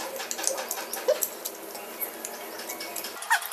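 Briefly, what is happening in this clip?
Eating sounds: chewing and lip-smacking, a run of small irregular clicks from people eating chicken and rice with their hands.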